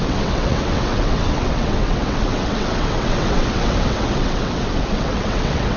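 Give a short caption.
Ocean surf washing over rocks: a steady rush of breaking waves that swells louder a couple of times.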